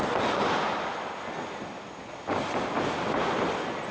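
Strikes between two professional wrestlers landing with sharp slaps, echoing in a gymnasium. There is one near the start, then several in quick succession about two and a half seconds in.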